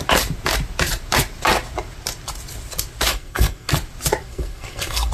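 A tarot deck being shuffled by hand: faint, irregular soft clicks and flicks as the cards slide against each other.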